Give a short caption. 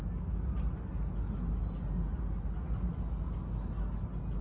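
Steady low rumble of distant city road traffic.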